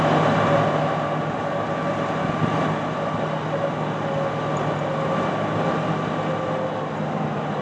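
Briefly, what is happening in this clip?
Dodge 5500 bucket truck idling with its PTO engaged, a steady hum and whine from the running truck and the hydraulics of the Altec AT40M boom as it is lowered and retracted.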